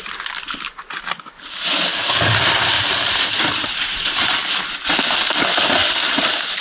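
Crinkly rustling noise full of small crackles, faint at first and much louder from about one and a half seconds in.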